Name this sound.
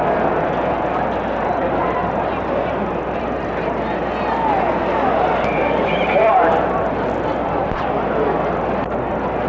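voices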